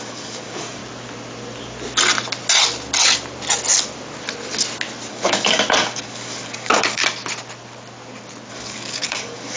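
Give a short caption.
A paper plane being handled on a desk with a plastic ruler and pen.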